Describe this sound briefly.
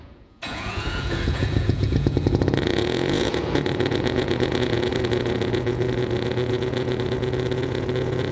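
Street-ported three-rotor Mazda RX-7 rotary engine starting.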